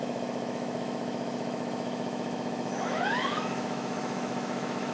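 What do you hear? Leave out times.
Miyano Kira KSV-35 vertical machining centre running.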